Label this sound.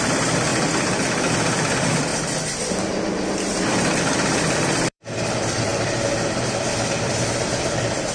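mesh weaving machine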